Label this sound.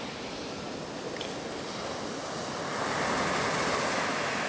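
ocean waves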